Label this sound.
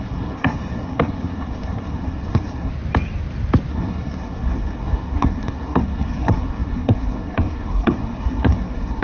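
chopping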